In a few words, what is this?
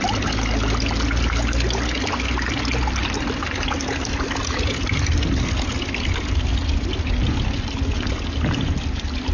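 water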